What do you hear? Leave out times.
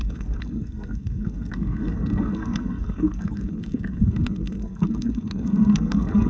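Underwater sound picked up by a camera while snorkeling: a muffled, fluctuating low rumble of moving water with scattered sharp clicks.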